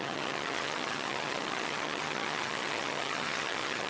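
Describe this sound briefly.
Loud, steady rush of freefall wind buffeting a skydiver's helmet-mounted camera microphone after exit from the aircraft.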